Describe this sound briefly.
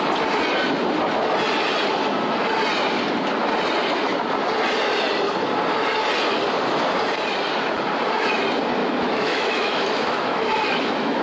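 Freight train of intermodal well cars rolling past close by. Its steel wheels keep up a loud, steady rumble with a regular, repeating clickety-clack over the rail joints.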